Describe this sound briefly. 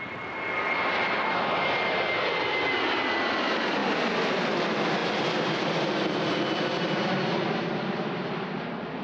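Boeing 737-800 jet airliner's CFM56-7B turbofan engines at takeoff power.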